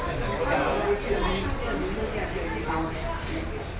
三星蔥牛肉麵館, Jiaoxi Township - In the restaurant
In the restaurant, Traffic Sound
Sony PCM D50+ Soundman OKM II
21 July 2014, ~20:00